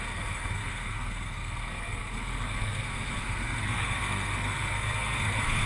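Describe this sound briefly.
Motorcycle engine running at a steady cruise, with wind rushing over the microphone.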